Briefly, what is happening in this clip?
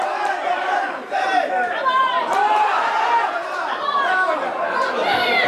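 Field sound of a football match in play: several voices calling and chattering at once across the pitch, at a steady moderate level.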